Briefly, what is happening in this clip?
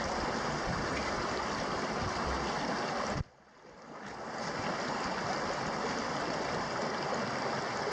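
Shallow creek water running over rocks, a steady rushing.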